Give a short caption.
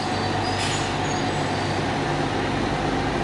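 Alstom Régiolis (Coradia Polyvalent) regional multiple unit.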